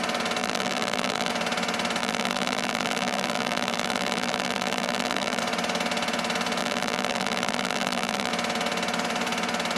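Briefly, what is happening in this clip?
8 mm film-loop projector running: a steady, unchanging mechanical hum and whir from its motor and film transport.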